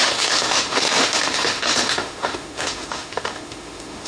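Foil tea pouch crinkling as it is handled and dry tea leaves are taken out of it. It is a dense run of crackles for about two seconds, then sparser crinkles that fade out.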